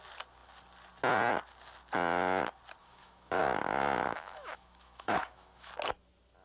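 Recorded fart sounds played back from a cassette tape: three long, loud farts about a second apart, the third the longest, then two shorter ones.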